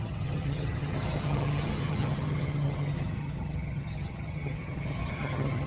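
Motor vehicle passing along the street, its engine noise building to its loudest about a second in and then slowly fading.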